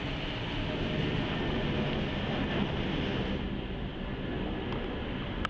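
Airbus A380 jet airliner passing low overhead: a steady, loud rushing engine noise from its four turbofans. The high hiss thins out a little past halfway as the plane moves on, and there is one short click near the end.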